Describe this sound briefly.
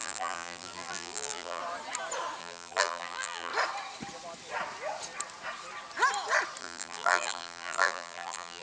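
A dog barking in short, repeated barks during an agility run, while a handler calls out.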